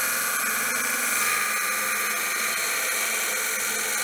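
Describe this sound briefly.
Small bench belt sander grinding a high-carbon steel knife blade held against the running belt, a steady grinding hiss. Its tone changes a few times.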